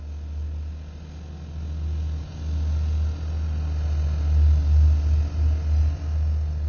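Freight train passing, a deep rumble of rolling cars and a diesel locomotive's engine that grows louder and peaks about four seconds in.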